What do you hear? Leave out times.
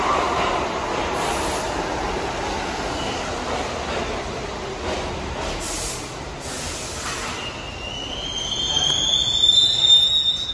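New York City subway train moving through the station, its rumbling running noise slowly fading as it slows.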